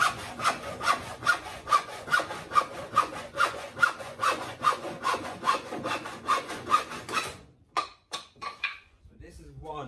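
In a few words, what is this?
hand saw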